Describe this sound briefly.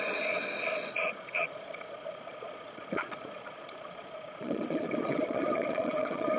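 Scuba regulator breathing.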